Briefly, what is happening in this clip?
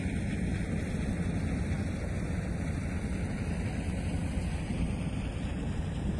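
Combine harvester running while harvesting wheat: a steady engine drone with a low hum and the rush of the threshing machinery.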